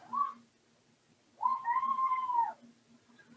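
A cat meowing once: a single call about a second long that rises and then falls, midway through, over a faint steady hum.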